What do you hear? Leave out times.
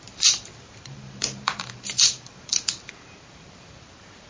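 Workshop hand-work sounds from wiring electrical parts.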